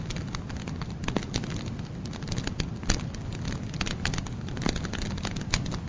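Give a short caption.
Wood fire burning in a fireplace: the logs crackle with frequent, irregular sharp pops over a steady low background.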